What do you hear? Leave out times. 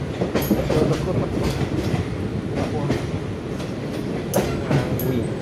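Railway carriage running along the track, a steady rumble and hiss with the wheels clicking sharply over rail joints.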